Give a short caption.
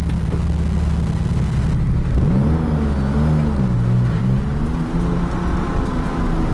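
Porsche 997 GT2's twin-turbo flat-six idling, heard from inside the cabin.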